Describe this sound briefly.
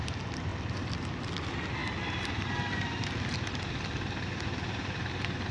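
Boom truck's engine running steadily while its hydraulic crane lowers a marble slab: a constant, even mechanical noise.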